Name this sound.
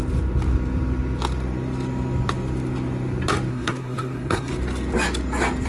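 excavator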